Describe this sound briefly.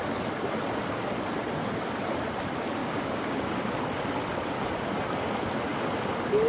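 Steady rush of running water, like a stream.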